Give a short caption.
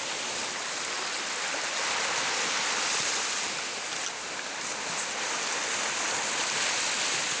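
Sea surf washing on a beach.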